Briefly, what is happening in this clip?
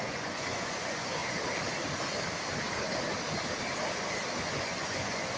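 A rocky mountain stream rushing through small rapids between boulders: a steady, unbroken noise of white water.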